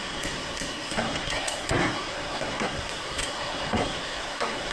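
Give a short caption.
Wing-handled screws of Universal Clamp metal bar clamps being turned and tightened by hand on a glued wooden cutting-board blank: irregular sharp metallic clicks and clinks as the cast handles knock against the screws and clamp bodies.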